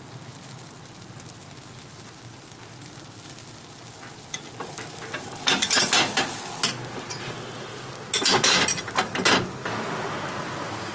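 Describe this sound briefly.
Fish-shaped bread batter sizzling faintly in hot bungeoppang molds, with scattered light clicks.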